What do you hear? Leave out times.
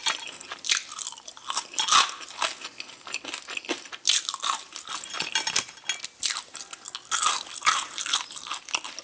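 Close-miked biting and chewing of crisp seasoned french fries dipped in sauce, with a steady run of irregular crunches.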